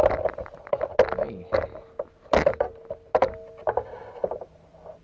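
Clicks and knocks from hands handling a mobility scooter, with a steady tone in the middle lasting about two and a half seconds and a lower tone near the end.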